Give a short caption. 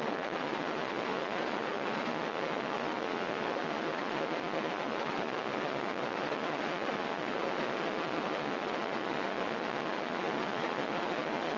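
Amateur 2 m FM receiver tuned to 145.800 MHz giving a steady hiss of open-squelch static, with no SSTV tones in it: the ISS signal is not coming through, only noise.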